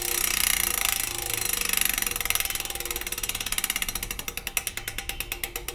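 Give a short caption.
Freehub of a DT Swiss 370 rear hub fitted with a 36-tooth Ratchet LN ring, clicking as the rear wheel coasts.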